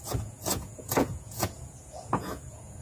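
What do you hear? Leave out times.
Kitchen knife chopping onion and garlic on a wooden cutting board.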